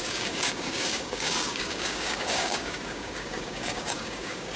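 Soft rustling and dabbing of a folded paper kitchen towel pressed onto a wet painted page to blot off excess water and paint, with a few small sharp ticks of handling.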